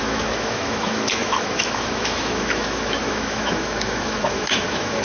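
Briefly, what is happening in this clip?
Two people eating crispy pata (deep-fried pork knuckle) with rice and sliced fruit: chewing.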